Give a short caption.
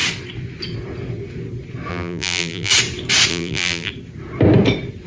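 Hand spray bottle spritzing a hair rinse onto hair.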